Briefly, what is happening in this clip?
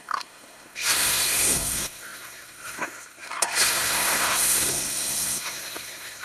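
Bandsaw blade cutting through a pine board.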